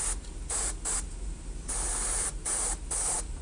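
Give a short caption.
Gravity-feed airbrush spraying ink in short bursts of hiss as the trigger is pulled and released.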